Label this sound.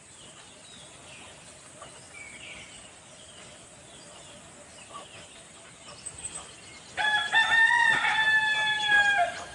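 rooster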